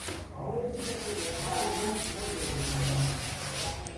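A chalkboard duster rubbing back and forth across a blackboard, wiping off chalk writing. The scraping strokes break off briefly about half a second in, then carry on.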